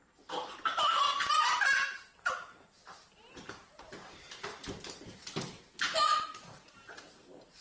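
Laughter in two high-pitched bouts: a long one from about half a second in to about two seconds, and a short one around six seconds.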